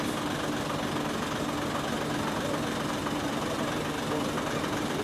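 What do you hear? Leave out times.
Heavy diesel vehicle engine idling steadily: an even, low drone.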